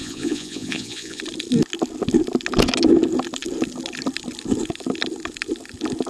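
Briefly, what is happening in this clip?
Water heard with the microphone underwater in the sea: a muffled low rush with many irregular clicks and crackles.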